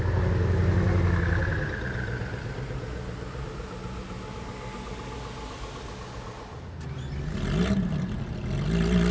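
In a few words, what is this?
car engine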